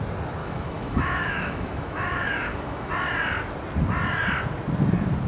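Carrion crow cawing: four harsh caws about a second apart, then two fainter caws near the end.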